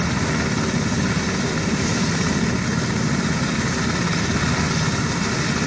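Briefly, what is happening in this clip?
UH-60 Black Hawk helicopter running on the ground, its twin turboshaft engines and main and tail rotors turning at speed before lift-off. The sound is loud and steady, with no change in pitch or level.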